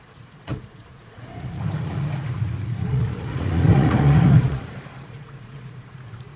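Small outboard motor on an aluminium tinny starting about a second in. It runs louder for a few seconds, then eases back to a lower steady running note as the boat moves off.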